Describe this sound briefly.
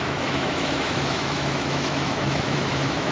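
A boat's engine running steadily at low speed with a low hum, under a constant rush of water and wind.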